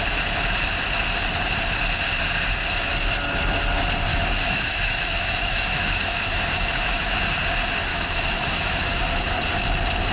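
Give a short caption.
Sportbike riding at a steady speed: the engine holds an even note under a constant rush of noise, with no revving or gear changes.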